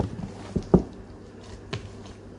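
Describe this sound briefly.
A plastic-gloved hand kneading and pressing soft bread dough in a plastic tub: irregular squishes and soft knocks of the tub.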